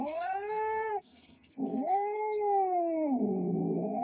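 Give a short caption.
A cat yowling in two long, wavering caterwauls.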